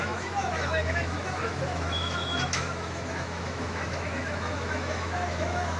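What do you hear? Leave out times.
Crowd chatter over the steady low drone of a CAT excavator's diesel engine running during demolition, with a few sharp knocks.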